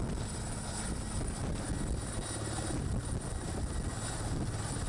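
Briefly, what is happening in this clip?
Large military transport helicopter hovering low: steady, loud rotor noise with a thin high turbine whine over it.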